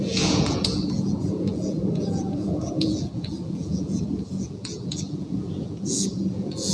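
Chalk writing on a blackboard: short scratchy strokes and light taps of the chalk as capital letters are written out.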